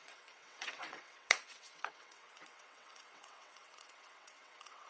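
Popping candy crackling in an open mouth: irregular tiny pops throughout, a flurry about a second in and a few sharper, louder pops, the loudest about one and a half seconds in.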